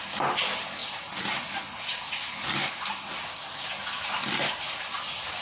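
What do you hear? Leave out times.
Kitchen knife chopping dill and parsley on a wooden cutting board: about six separate knocks of the blade against the board at an uneven pace.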